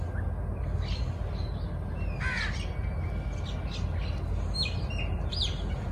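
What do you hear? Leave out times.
Birds calling.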